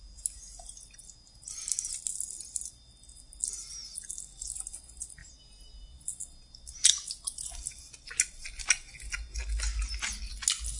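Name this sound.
chewing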